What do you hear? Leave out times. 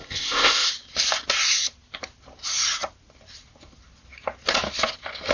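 A square sheet of origami paper being handled and folded by hand: crisp rustling and crinkling in three spells, with short sharp snaps as creases are pressed in.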